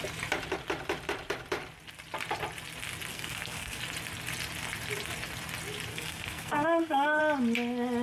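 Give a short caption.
Salmon fillet searing in oil in a nonstick skillet.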